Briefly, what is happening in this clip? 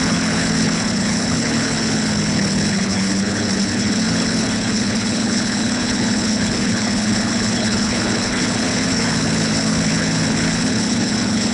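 TBS Discovery quadcopter's brushless motors and propellers humming loudly and steadily in flight, the pitch dipping and climbing back with the throttle a couple of times. A steady high whine sits over the hum.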